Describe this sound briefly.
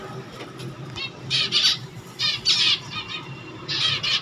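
Finches calling in about five short bursts of rapid, high chirps, with quieter gaps between them.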